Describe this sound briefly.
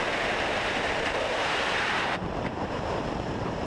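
Airflow rushing over a camera mounted on a Grob G-103 glider's wing in flight: a loud, steady wind noise on the microphone, with no engine. Its hiss thins and comes back several times as the airflow changes.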